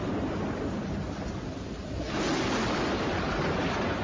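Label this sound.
thunderstorm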